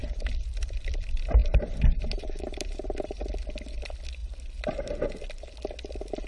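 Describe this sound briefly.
Underwater sound picked up by a camera below the surface: a low rumble of moving water.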